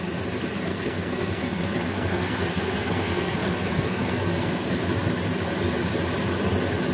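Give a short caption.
An engine running steadily, with a few short clicks over it.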